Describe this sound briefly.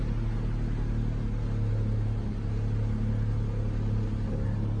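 Motorboat engine running steadily at cruising speed as the boat moves across the water, with a constant low hum and a rushing of wind and water over it.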